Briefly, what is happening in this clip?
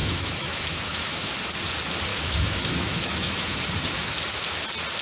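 Heavy rain mixed with sparse hail pattering steadily on roofs and leaves during a thunderstorm.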